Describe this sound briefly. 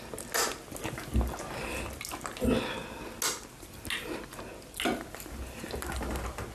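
Close-up eating sounds: chewing, wet lip smacks and finger-licking in irregular sharp clicks, with fingers wiping stew off ceramic plates.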